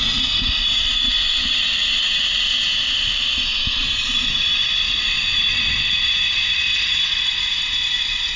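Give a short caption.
Zipline trolley pulleys running along the steel cable with a steady high whine, over gusty wind buffeting the camera's microphone.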